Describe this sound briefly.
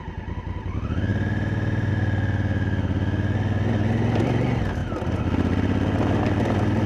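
Honda Africa Twin's parallel-twin engine, recorded on board while riding, its revs rising and falling with throttle and gear changes.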